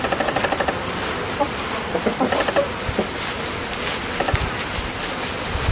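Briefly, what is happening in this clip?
Chickens clucking faintly in short repeated clucks.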